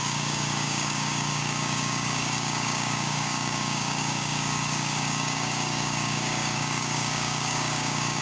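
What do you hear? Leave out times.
Electric hospital bed's actuator motor running with a steady, even hum as it lowers the backrest section.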